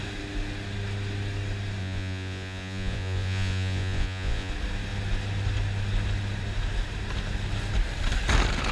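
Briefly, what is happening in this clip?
Skyvan's twin turboprop engines droning steadily, heard in the cabin with the jump door open.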